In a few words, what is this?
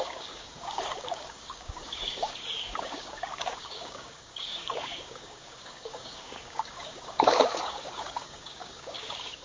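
water splashing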